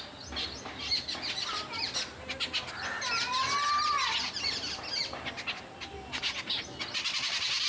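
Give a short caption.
A flock of babblers calling with harsh, raspy, squawking chatter in loud bouts.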